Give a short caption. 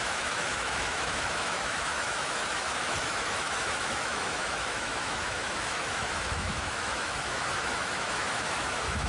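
Heavy rain pouring down in strong gusting wind, with gusts buffeting the microphone now and then.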